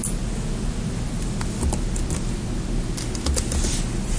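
Computer keyboard keys clicking as a web address is typed, scattered keystrokes in a few short runs over a low steady hum.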